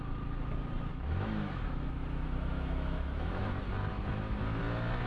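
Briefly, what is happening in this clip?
Sport motorcycle engine heard from the rider's own bike, pulling through the gears.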